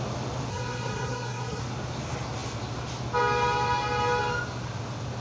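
A vehicle horn sounds once, a pitched honk lasting a little over a second about three seconds in, over a steady low hum.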